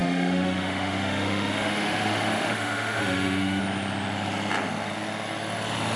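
Two big diesel dump trucks racing side by side down a drag strip, their engines running hard under full throttle, with the engine note changing pitch a few times as they shift gears and a faint high whistle above it. The sound cuts off abruptly near the end.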